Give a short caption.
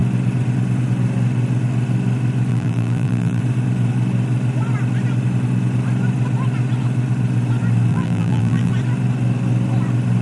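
Caterpillar 287B compact track loader's diesel engine running steadily while it lifts and sets a log onto a sawmill bed.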